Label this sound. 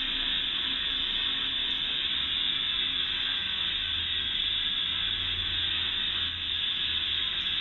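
noise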